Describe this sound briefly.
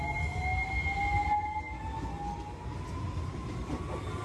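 Hiroshima Electric Railway 5100-series Green Mover Max low-floor tram running past along the platform, close by. Its wheels rumble and its motor whines, the whine slowly rising in pitch.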